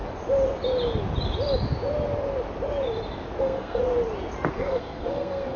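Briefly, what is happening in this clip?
Pigeons cooing.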